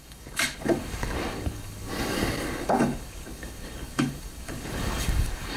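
A few sharp clicks and knocks, the first the loudest, with light rustling of handling between them.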